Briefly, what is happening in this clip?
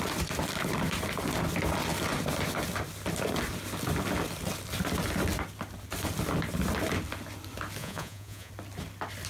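Chihuahua puppies scrabbling and rustling about in a plastic laundry bag full of clothes: scratchy patter and crinkling.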